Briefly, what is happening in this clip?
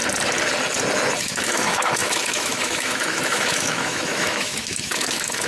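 Santa Cruz 5010 mountain bike rolling fast down a dirt trail: the tyres crunch over dirt and roots while the chain and frame rattle and click.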